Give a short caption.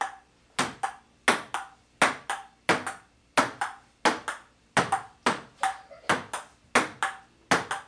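Table tennis rally.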